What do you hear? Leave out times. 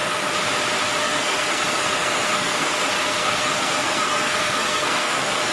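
A machine running steadily in a workshop: an even, unchanging hiss with a steady mid-pitched whine through it.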